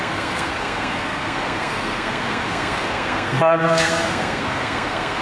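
Steady rushing background noise, with one short spoken word about three seconds in.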